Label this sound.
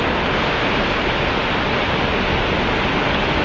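city ambience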